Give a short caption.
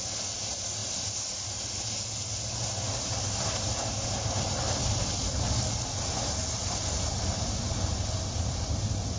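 Airliner jet engines running at taxi power close by.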